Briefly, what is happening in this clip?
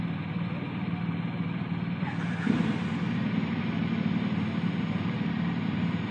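Motorcycle engine idling steadily.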